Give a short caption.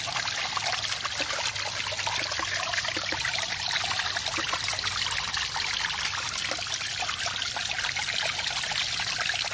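Water pouring down a miniature concrete dam through the paddles of a small water-wheel turbine and splashing into the pool below, a steady rushing splash.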